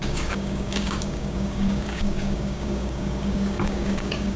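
Light scattered clicks and soft squishy taps of wooden chopsticks picking up and stacking sauce-covered takoyaki balls, over a steady low hum.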